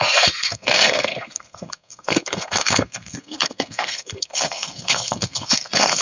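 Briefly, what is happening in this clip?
Hands opening a cardboard box of 2014 Topps Chrome football cards and pulling out the card packs: a busy run of short rustles, scrapes and crinkles.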